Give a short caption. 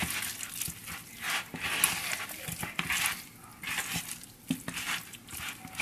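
Bare hands mixing raw, seasoned chicken wings and thighs in a plastic bowl: irregular wet squelching and slapping of meat, with small knocks against the bowl.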